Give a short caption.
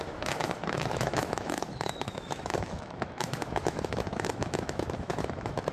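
Many fireworks going off together: a dense, unbroken barrage of bangs and crackles. A few short falling whistles come through it.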